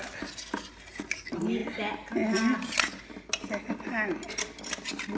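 A thin metal knife clicking and scraping against the shell of an opened butter clam as the meat is cut and cleaned out, with sharp clicks scattered throughout.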